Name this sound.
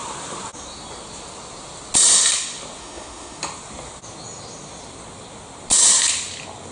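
air rifle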